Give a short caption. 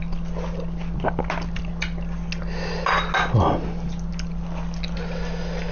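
Stainless-steel ladle clinking against a ceramic bowl and a takeaway container while noodles and broth are ladled out, with a few sharp clinks.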